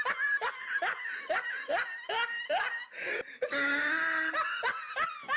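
A person laughing in a quick run of short, rising 'ha's, about three a second, then a longer held vocal sound about three and a half seconds in.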